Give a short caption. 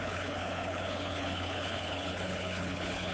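Heavy diesel truck engines (Hino and Mitsubishi Fuso) pulling under load up a grade as a line of trucks passes close by, a steady low drone with road noise.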